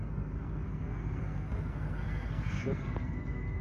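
Steady low rumble of street background noise, with a thin steady high whine that comes in a little after halfway and a single click shortly after.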